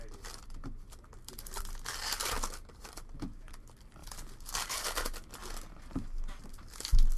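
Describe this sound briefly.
2015 Bowman Draft foil trading-card packs being torn open and crinkled by hand, in repeated bursts of tearing and rustling with short sharp crackles between them.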